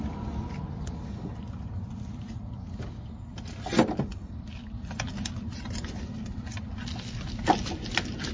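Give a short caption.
Metal clinks and rattles from a ratchet wrench tightening the negative cable onto a lithium battery terminal.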